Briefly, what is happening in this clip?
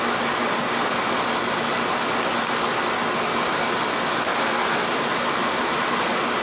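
Steady faint hiss of room tone.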